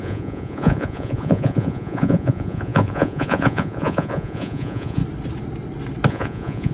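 Plastic water-line coupling being threaded by hand onto the plastic water inlet of a Thetford Aqua Magic IV RV toilet: scattered small clicks, taps and scrapes from a rubber-gloved hand working the fitting, over a low steady background hum.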